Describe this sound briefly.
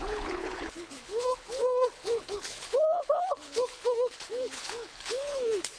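Frogs calling: a run of short rising-and-falling croaks, several overlapping at once.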